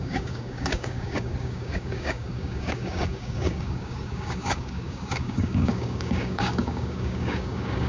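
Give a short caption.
Knife blade trimming the overhanging edge of a newly fitted black sole around a Birkenstock sandal's cork footbed: a run of small, irregular crackles and clicks as the blade cuts, over a steady low hum.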